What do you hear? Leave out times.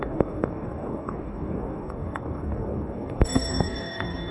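Outdoor ambience of rain and traffic: a steady hiss with scattered sharp ticks.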